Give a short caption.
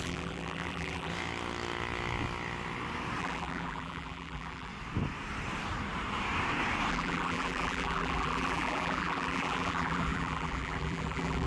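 Road traffic passing.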